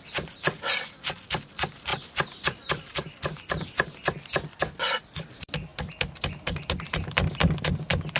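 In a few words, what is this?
knife chopping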